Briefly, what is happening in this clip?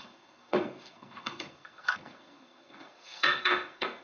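Kitchen dishes and utensils being handled: a scattering of clinks and knocks.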